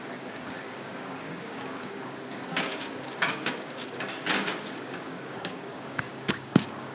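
Knocks and clatter from a countertop electric oven as a baking pan is loaded in, then three sharp clicks close together near the end.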